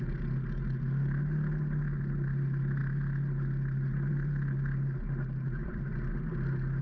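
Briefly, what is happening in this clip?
2019 Can-Am Maverick Trail 800 side-by-side's V-twin engine running under way at a fairly steady pitch, with only small rises and dips in engine speed.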